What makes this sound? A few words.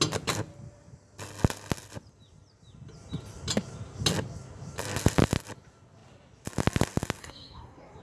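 welding arc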